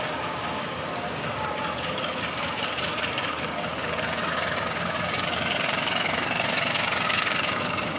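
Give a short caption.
Diesel-hauled passenger train passing slowly: a steady rumble of the locomotive's engine and the carriages' wheels rolling over the rails. The train is held to about 20 km/h by a speed restriction over a newly laid turnout and new sleepers.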